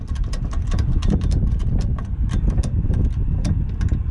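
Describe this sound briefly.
Road noise under a C6500 box truck being towed: a loud, dense low rumble of tyres and wind, with frequent sharp clicks and rattles throughout. The truck's own engine is not running, because its driveshaft has been pulled for the tow.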